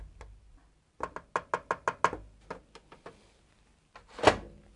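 Quick plastic clicks and taps from handling a liquid-detergent bottle and its dosing cap at a washing machine's dispenser, then one louder knock about four and a half seconds in.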